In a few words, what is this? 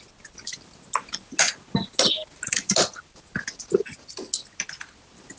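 clicking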